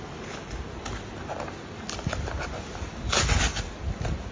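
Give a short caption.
A brown kraft-paper mailer envelope being torn open by hand: paper crinkling and rustling.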